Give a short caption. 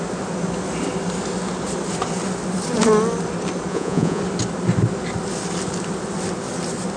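A swarm of honeybees buzzing steadily as a loud mass hum while it is moved into a new hive. A few short knocks and clicks come through over the buzzing.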